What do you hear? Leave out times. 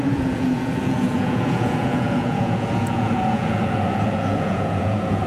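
Electric suburban train pulling into the station. Its motor tones fall slowly in pitch as it slows, over steady running noise from the wheels.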